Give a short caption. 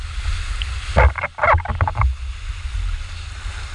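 Stand-up paddleboard riding small breaking waves: rushing whitewater and repeated loud splashes of the paddle and board in the water, over steady wind buffeting on a paddle-mounted camera's microphone.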